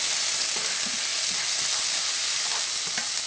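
Diced onion and minced garlic sizzling in hot olive oil in a nonstick saucepan, a steady hiss, while a spatula stirs them.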